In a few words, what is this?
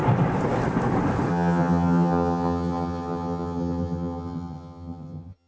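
sound effect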